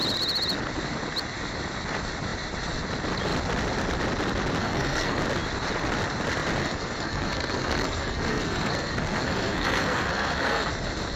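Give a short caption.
Loud, steady rolling and wind noise inside the shell of a human-powered pedal race car moving along the track.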